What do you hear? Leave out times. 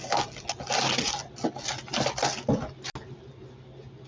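Cardboard blaster box of trading card packs being torn open by hand and its foil packs handled: a run of sharp crackles and rustles, a pause.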